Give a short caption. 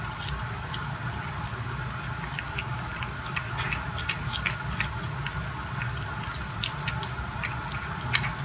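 A cat chewing shrimp: a run of small, irregular wet clicks and crunches.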